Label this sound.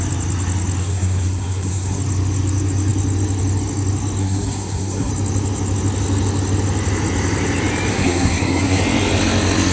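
diesel locomotive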